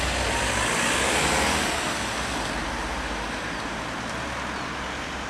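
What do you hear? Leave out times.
Road traffic.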